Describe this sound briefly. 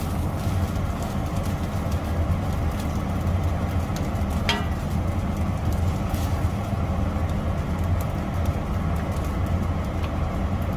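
Wooden spatula stirring and scraping fried rice with prawns around a stainless steel wok, over a frying sizzle and a steady low hum.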